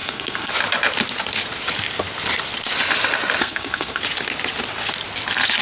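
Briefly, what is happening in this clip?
Small clicks and scrapes of a small screwdriver working the tiny screws on a phone's metal frame, with rustling from handling the phone.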